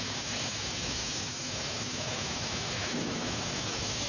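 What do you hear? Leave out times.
Automated glue cell running with pneumatic clicks and machine noise.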